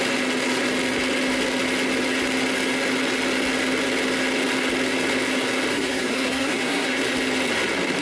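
Jyoti electric mixer grinder running with its steel jar, blending cold coffee: a loud, steady motor hum over churning noise. Near the end the hum slides down in pitch.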